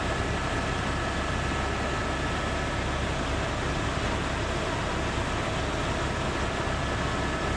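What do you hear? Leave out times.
Helicopter in steady cruising flight, heard from inside the cabin: a constant loud drone of rotor and engine with two steady high whining tones above it.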